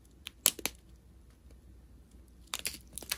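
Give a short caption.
Clear plastic bags of resin diamond-painting drills crinkling and crackling as the strip of bags is handled. The crackling comes in several short spells with quiet gaps between them.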